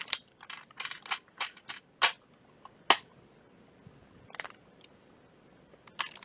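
A deck of tarot cards being shuffled by hand: quick runs of papery clicks and single sharp snaps. A dense run comes at the start and another near the end, with scattered snaps between.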